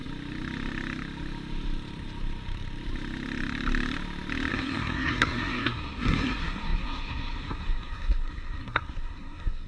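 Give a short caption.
Off-road trail motorcycle engine running as it rides over a rough dirt trail, with a few sharp clattering knocks from the bike.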